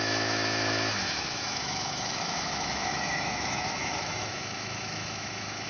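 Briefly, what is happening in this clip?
Honda GX25 four-stroke engine on a Husqvarna T300RH cultivator running at high speed.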